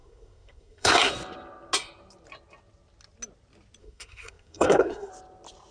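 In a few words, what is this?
pistol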